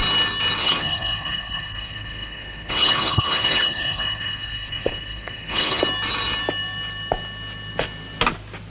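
Wall-mounted telephone bell ringing three times, about every three seconds, each ring fading away before the next, with a few light knocks in the pauses.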